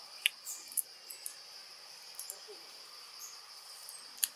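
Steady high-pitched chorus of insects, crickets by its sound, with several short sharp ticks over it, the loudest about half a second in, a second in, and near the end.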